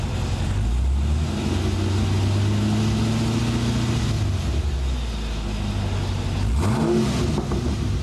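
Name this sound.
car exhaust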